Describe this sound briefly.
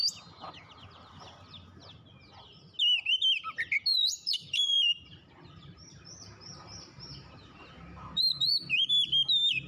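Oriental magpie-robin singing.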